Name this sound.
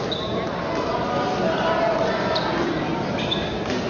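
ball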